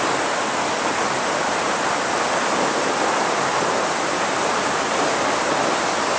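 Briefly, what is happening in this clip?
Loud, steady rushing of a waterfall close by, an even wash of water noise without a break.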